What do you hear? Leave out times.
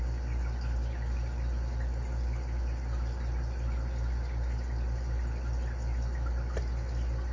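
Steady low background hum with faint metallic clicking and scraping from lock picks working a Carbine padlock.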